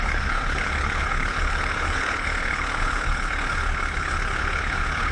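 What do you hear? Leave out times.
Racing kart engine running steadily at speed, heard from an onboard camera on the moving kart, with a heavy low rumble under it.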